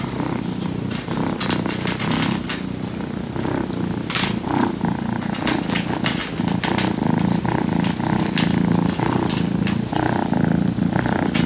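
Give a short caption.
A kitten purring faintly and steadily as a soft toothbrush is rubbed over its face and fur, with short scratchy rustles of the bristles on top of the purr.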